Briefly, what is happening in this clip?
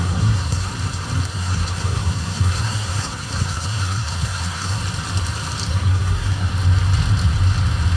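A rainstorm soundtrack from a Dolby Atmos demo trailer, played through a Denon DHT-S218 soundbar with a Polk Audio MXT12 subwoofer and picked up by a microphone in the room. Steady rain hiss runs throughout. Two sudden thunder cracks come early.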